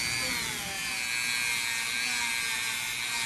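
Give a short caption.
Handheld rotary tool spinning a small polishing wheel against a screwdriver's steel shank, a steady high whine whose pitch dips and recovers as the wheel is pressed onto the metal.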